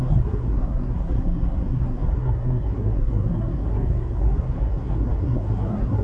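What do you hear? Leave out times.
Steady low rumble of a car's engine and tyres heard from inside the cabin while driving along a road.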